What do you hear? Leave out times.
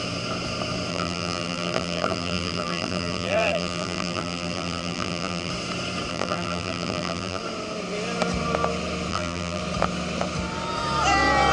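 Tow boat's engine running steadily under the rush of water churned up in its wake.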